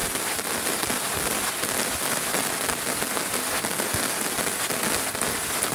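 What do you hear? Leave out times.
Heavy rain falling steadily: a dense, even hiss with scattered low thuds of drops.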